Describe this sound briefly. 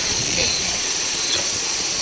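Outdoor background of insects chirring steadily at a high pitch, with a few low muffled bumps now and then.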